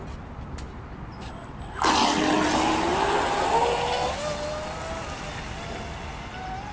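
Zippkits JAE electric RC racing boat with a TP Power 3640 brushless motor taking off: about two seconds in comes a sudden loud rush of water spray, and the motor's whine rises steadily in pitch as the boat accelerates. Both fade gradually as the boat runs away.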